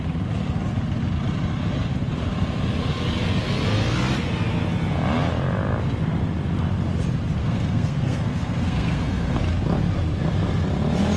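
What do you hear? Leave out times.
A crowd of dirt bike and ATV engines idling and revving under a steady low rumble.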